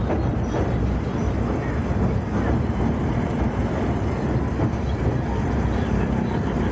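Train running across a steel truss bridge: a loud, steady rumble of wheels on the rails, carried through the bridge's girders.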